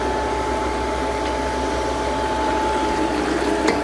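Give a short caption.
Curry goat stew boiling hard in a pot, bubbling steadily over a constant hum, with a few light clicks and taps.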